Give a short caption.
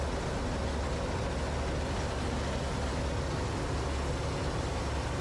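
Massey Ferguson 86 combine harvester running steadily under load while cutting wheat, heard from the driver's seat in the cab. Its engine and machinery make a continuous loud, low drone that does not change.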